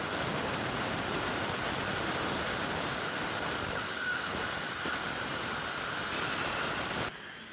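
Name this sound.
dental drill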